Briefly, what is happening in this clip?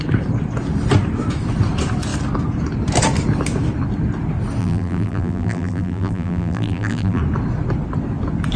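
A person chewing food close to the microphone, with faint, scattered mouth clicks and two louder crunchy bursts.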